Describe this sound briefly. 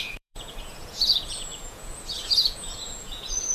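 Small birds chirping in quick, repeated phrases and short trills over a steady low hiss.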